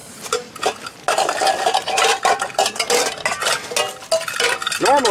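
Stainless steel bowls and metal pans being handled, clinking and clattering against each other, with some clinks left ringing briefly.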